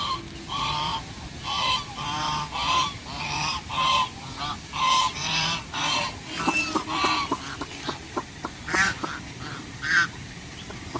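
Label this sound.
goose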